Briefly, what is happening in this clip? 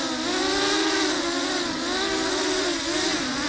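TenTech Thug 250 quadcopter's brushless motors and propellers whining, the pitch rising and falling again and again with throttle, over a steady hiss.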